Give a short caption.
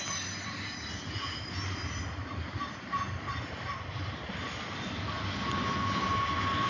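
Intermodal freight train cars rolling past close by, with a low rumble and a high wheel squeal on the curve.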